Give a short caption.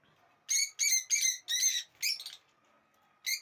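Rosy-faced (peach-faced) lovebirds chirping in short, shrill calls.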